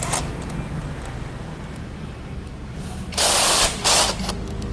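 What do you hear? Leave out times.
Cordless impact wrench loosening the triple-clamp bolts of a motorcycle's front fork, in three short hammering bursts.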